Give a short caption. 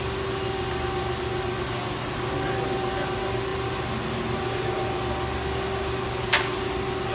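CNC turning-milling machine cell with gantry loader running.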